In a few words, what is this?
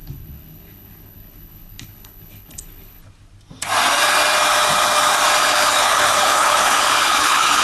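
heat gun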